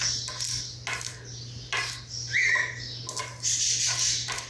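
Handling noise of a phone camera being moved: scattered light rustles and taps, with a brief squeak about two and a half seconds in, over a faint steady hum.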